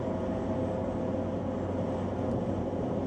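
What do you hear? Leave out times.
Steady road and engine noise inside a car cruising at motorway speed: a continuous tyre rumble and drone with a low, even hum.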